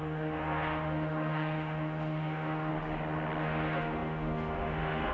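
Propeller engines of a blimp flying overhead: a steady engine hum with a rushing noise that swells and fades every second or so.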